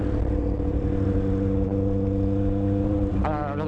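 Kawasaki Z800's inline-four engine running at a steady cruise, its pitch holding even, with road and wind noise as the bike rides along.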